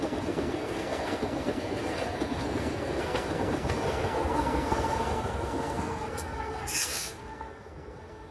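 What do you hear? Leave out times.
Empty railroad tank cars of a freight train rolling past, a steady rumble and clatter of steel wheels on the rails.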